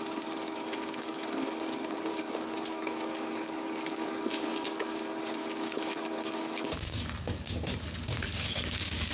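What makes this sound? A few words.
bubble wrap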